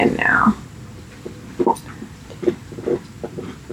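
A woman's voice for a few words at the start, then near silence broken only by a few faint, short ticks and rustles.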